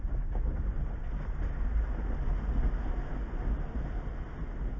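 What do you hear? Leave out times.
Jeep Wrangler crawling slowly along a wet, rocky dirt trail, heard from inside the cab.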